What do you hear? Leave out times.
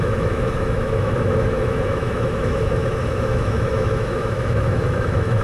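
Motorcycle engine running steadily at cruising speed, heard from on board the moving bike.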